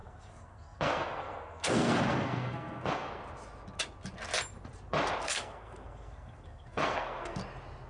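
Five rifle shots on an outdoor range, each with a long echoing tail. The first two are less than a second apart, too quick for one bolt-action rifle, so more than one shooter is firing. A few short clicks come about halfway through.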